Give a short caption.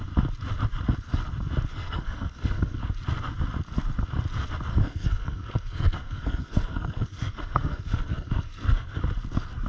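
Wind buffeting a camera microphone: an uneven low rumble that rises and falls all through.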